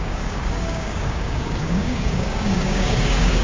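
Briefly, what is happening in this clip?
Traffic on a wet city street: a black taxi cab passes close by, its engine running and tyres hissing on the wet road, over a steady rumble of traffic and crowd chatter.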